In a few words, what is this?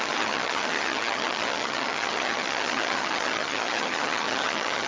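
stream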